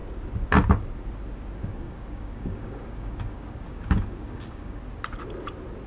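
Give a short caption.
Scattered plastic clicks and light knocks from handling the opened Xiaomi Mi Drone 4K remote controller as a battery pack is unplugged and lifted out of its casing.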